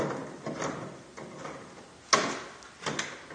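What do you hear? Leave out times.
A run of light clicks and knocks.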